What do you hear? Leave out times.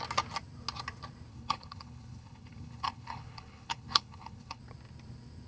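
Small pliers clicking and scraping on a toggle switch's mounting nut and the black plastic project box as the nut is tightened. The clicks are faint and irregular.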